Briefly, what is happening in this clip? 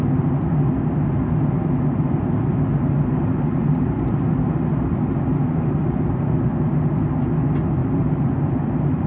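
Steady jet airliner cabin noise in flight: a constant engine drone and rushing airflow, with a low hum underneath, heard from a window seat.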